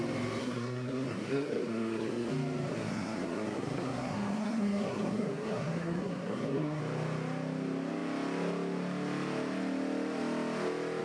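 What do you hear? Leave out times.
Ford 351 Windsor small-block V8 with a roller cam and twin FiTech fuel injection, running on an engine dyno.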